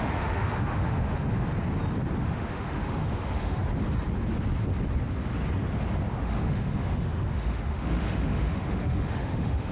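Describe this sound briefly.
Double-stack container train's loaded well cars rolling past, with a steady rumble of steel wheels on the rails and scattered faint clicks.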